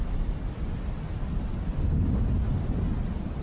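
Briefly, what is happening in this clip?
Steady rain with rumbles of thunder that swell up several times.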